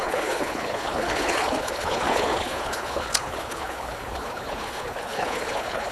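Shallow river current rushing steadily over stones and weed beds around the wading angler. Two brief clicks about one and a half and three seconds in.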